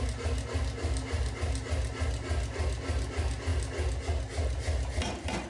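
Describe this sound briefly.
Power hammer forging a red-hot steel bar.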